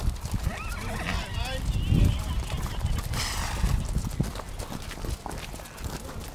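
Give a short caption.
A string of ridden horses walking on a dirt road, their hooves clip-clopping in a loose, overlapping patter, with a horse whinnying and riders' voices in the background.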